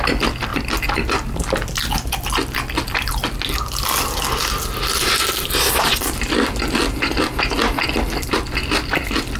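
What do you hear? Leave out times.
Close-miked biting and chewing of a crispy battered fried chicken drumstick, a dense run of crunches from the crust.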